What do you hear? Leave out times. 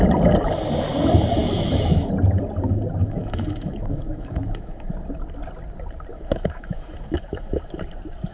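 Scuba diver breathing through a regulator underwater.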